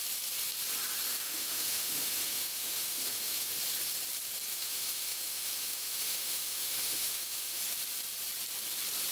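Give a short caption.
Pork belly cubes sizzling in a hot nonstick frying pan.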